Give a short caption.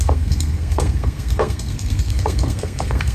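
Robo Fish toy fish swimming in a plastic tub of water, their flapping tails making a rapid patter of small clicks and splashes that comes in busy runs with quieter stretches between.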